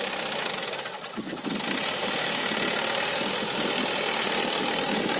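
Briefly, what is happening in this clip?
Mahindra 575 DI tractor's four-cylinder diesel engine running steadily as it pulls a tine cultivator through dry soil.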